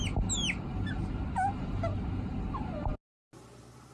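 A bird making several short chirps that fall in pitch, with two sharp knocks, one near the start and one just after three seconds. The sound then cuts off suddenly and comes back as a faint hiss.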